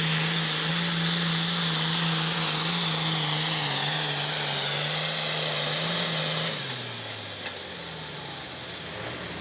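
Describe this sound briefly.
International 3688 Super Farm pulling tractor's turbocharged diesel engine running at high revs under full load down the pulling track.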